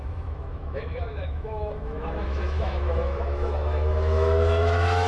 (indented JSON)
{
  "title": "Silverstone Circuit, Towcester, UK - british motorcycle grand prix 2022 ... moto grand prix ...",
  "date": "2022-08-06 14:27:00",
  "description": "british motorcycle grand prix 2022 ... moto grand prix qualifying two ... dpa 4060s on t bar on tripod to zoom f6 ...",
  "latitude": "52.08",
  "longitude": "-1.01",
  "altitude": "158",
  "timezone": "Europe/London"
}